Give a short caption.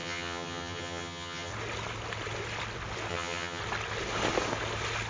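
Water sloshing and splashing from someone wading through shallow flood water.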